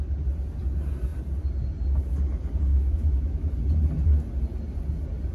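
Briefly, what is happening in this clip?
Hong Kong Light Rail train running, its low, steady rumble heard from inside the passenger car.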